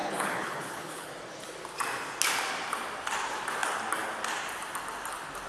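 Sharp, irregular clicks of a table tennis ball striking paddles and the table, several in a few seconds, over faint background voices.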